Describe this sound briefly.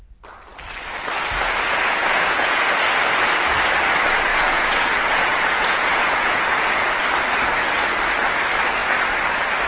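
Audience in a concert hall applauding.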